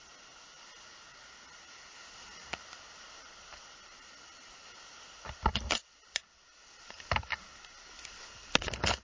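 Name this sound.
creek water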